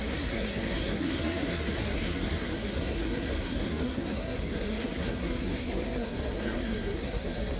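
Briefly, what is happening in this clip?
Freight cars of a Norfolk Southern train rolling past steadily, their steel wheels running over the rails with a continuous rumble.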